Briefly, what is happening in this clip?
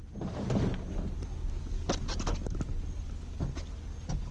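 Repeated clunks, knocks and scrapes of a lightweight shelf being pushed and shifted into a pickup truck bed against other items, over a low steady rumble.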